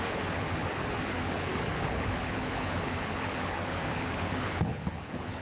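A single sharp slap about four and a half seconds in as the thrown judoka lands on the tatami mat from a shoulder throw, followed by a couple of softer thuds, over a steady background hiss.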